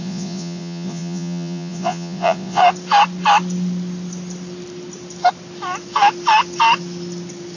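Two series of wild turkey yelps, about five short notes each, the first series growing louder note by note, the second following about two seconds later. A faint steady low hum runs underneath.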